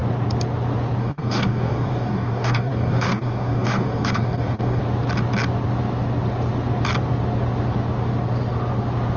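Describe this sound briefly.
Scattered single clicks from a computer mouse and keyboard, about a dozen at irregular intervals, over a steady low hum.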